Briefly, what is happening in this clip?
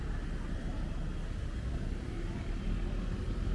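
Steady low rumble of city road traffic, with a faint haze of street ambience.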